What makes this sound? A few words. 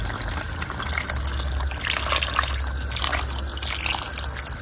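pouring water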